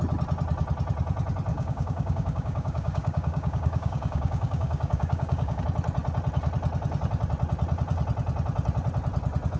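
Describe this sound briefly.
Boat engine running steadily at an even speed, with a fast regular pulse.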